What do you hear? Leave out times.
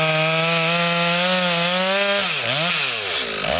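Ported Stihl MS440 two-stroke chainsaw cutting through a block of oak under load, its engine pitch wavering as the chain bites into the wood.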